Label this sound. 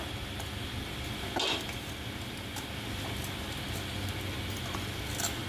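knife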